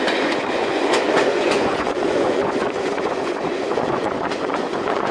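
Heritage railway carriage running along the line, heard at an open window: a steady rumble and rush of wheels on the rails with a running patter of clicks.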